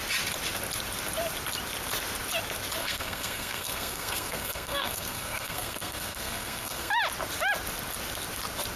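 Newborn Bichon Frise puppies squeaking while nursing: a few faint short squeaks, then two louder squeals in quick succession about six and a half seconds in. Small wet clicks from suckling run underneath.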